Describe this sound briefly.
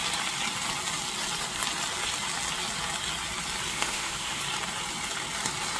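Steaks sizzling steadily in hot oil in a cast-iron skillet as they sear, with a few light clicks of metal tongs against the pan as the meat is turned.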